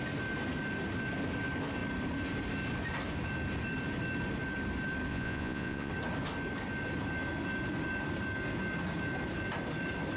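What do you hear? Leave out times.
Freight train of covered hopper and tank cars rolling steadily past, a continuous rumble of wheels on rail with light clickety-clack. A thin steady high tone sits over it throughout.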